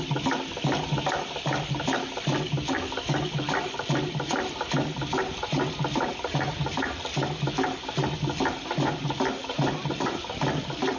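Rhythmic percussion of a Malakula kastom dance: dense clattering rattles over a steady low pulse about twice a second.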